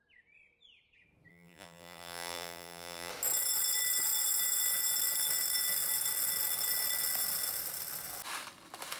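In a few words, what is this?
pouring beans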